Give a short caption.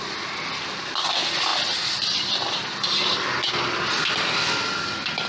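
Long-handled ladle stirring veg manchurian gravy in a large wok, the sauce sizzling steadily.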